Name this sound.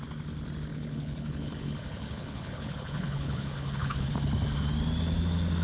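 gyroplane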